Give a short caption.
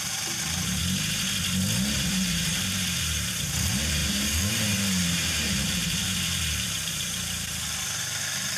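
Renault Mégane Coupé engine idling, heard from under the car through an exhaust whose flex pipe and resonator are broken and leaking.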